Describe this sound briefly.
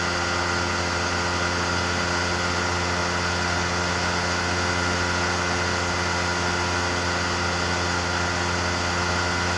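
Amphibious microlight trike's rear-mounted pusher engine and propeller running steadily in level flight, a constant drone that does not change pitch.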